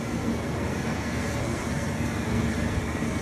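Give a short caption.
Steady deck ambience aboard a moving cruise ship: an even rush of wind with a constant low hum from the ship's machinery underneath.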